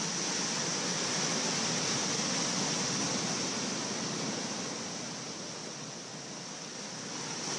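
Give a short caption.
Small surf breaking and washing up a sandy beach.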